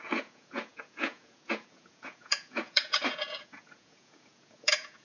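Lucky Charms cereal being chewed, a run of short crunches about two a second. About two seconds in comes a quick cluster of sharper clicks, and near the end a single sharp clink, as a metal spoon scrapes and knocks in a ceramic bowl.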